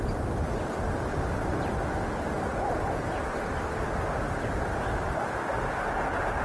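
Distant approaching passenger train hauled by an EU160 electric locomotive: a steady low rumble that grows slightly louder near the end, with a few faint bird chirps.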